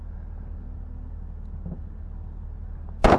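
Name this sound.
gunshot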